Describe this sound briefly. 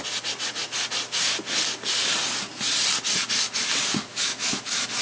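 A soft cloth pad rubbed briskly over a freshly glued sheet of paper to press it down onto card.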